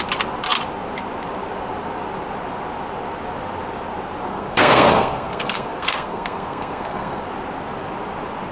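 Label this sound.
rifle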